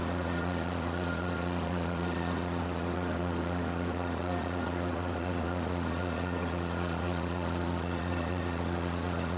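A passenger train rolling slowly, heard from the car's open vestibule: a steady low hum and rumble, with faint high thin tones coming and going.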